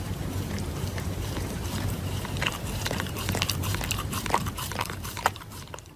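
A Shiba Inu chewing and biting at a paper face mask held in its paws, making small crackles and clicks that get busier about halfway through, over a steady low hum.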